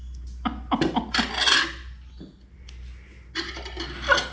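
Scraping and clinking of a dinner plate and cutlery being handled, in two short flurries, over a steady low hum.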